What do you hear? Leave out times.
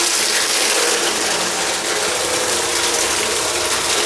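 Liquid running out of the opened tap of a full 200-litre plastic drum into a stainless steel vessel.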